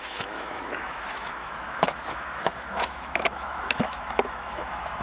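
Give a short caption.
Sharp wooden knocks and clatter of wooden table parts being handled and shifted.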